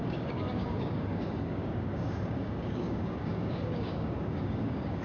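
Steady outdoor background rumble with a few faint, short bird chirps scattered through it.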